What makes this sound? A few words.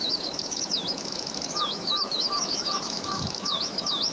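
birds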